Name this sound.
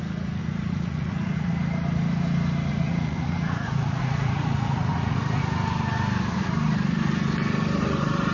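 vehicle engine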